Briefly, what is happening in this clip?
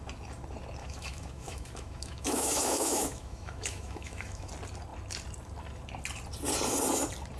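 Jjajangmyeon (black-bean-sauce noodles) being slurped up in about seven short, loud slurps spread through the stretch, with quieter chewing and a few small clicks between them.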